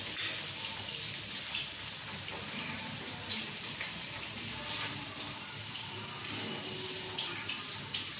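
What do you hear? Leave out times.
Peeled boiled eggs sizzling in hot oil in a steel kadai, the hiss starting suddenly as they go in, with scattered crackling spatters. The sizzle slowly dies down.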